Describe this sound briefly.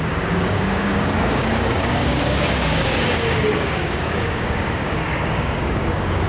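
Tour coach's diesel engine pulling away and passing close by.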